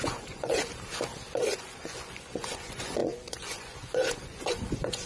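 A series of sharp knocks, about two a second and slightly uneven, each with a short ring.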